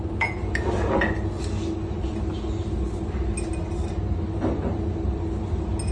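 Drinking glasses clinking: a few light clinks with a short ringing chime in the first second and a half, then a softer knock a little after four and a half seconds, over a steady low rumble.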